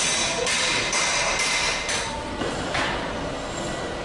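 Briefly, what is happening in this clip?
A series of sharp knocks, like hammer blows: two single knocks.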